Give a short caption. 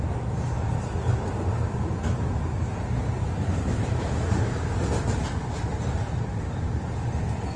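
Steady low rumble of a regional passenger train running, heard from inside the carriage, with a couple of brief clicks.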